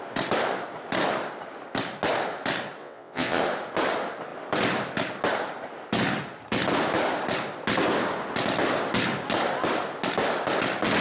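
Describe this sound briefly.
Firework finale from consumer multi-shot cakes.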